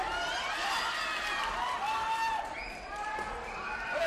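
Several overlapping voices calling out and chattering in a large, echoing sports hall, with a few faint thuds from the mats.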